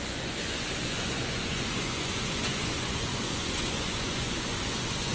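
Storm wind with heavy rain: a loud, steady rushing noise as gusts tear through the trees.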